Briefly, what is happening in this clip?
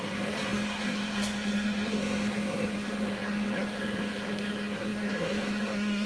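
Steady electrical and mechanical hum of a powered-up Hwacheon Hi-Eco 31A CNC lathe, heard from its open electrical cabinet.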